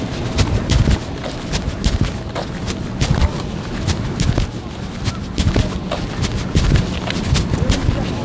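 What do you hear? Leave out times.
Phone microphone rubbing and knocking against clothing as its carrier walks: irregular thumps and rustles.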